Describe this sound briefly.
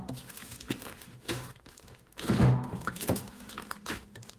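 Slime being squeezed and pressed by hand, giving many quick, irregular wet pops, clicks and crackles.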